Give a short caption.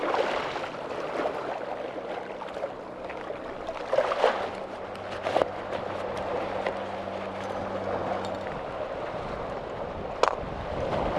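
Small waves washing and surging over rocks at the water's edge.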